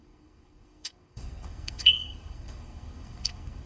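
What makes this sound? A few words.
pen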